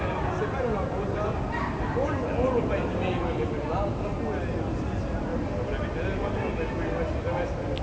"Terrace at night with student’s voices and barking Lucy in the time of COVID19" Soundscape
Chapter CLXXVIII of Ascolto il tuo cuore, città. I listen to your heart, city
Friday July 16th 2021. Fixed position on an internal terrace at San Salvario district Turin, About than one year and four months after emergency disposition due to the epidemic of COVID19.
Start at 11:22 p.m. end at 9:24 p.m. duration of recording 13'36'', sunset time at 09:20.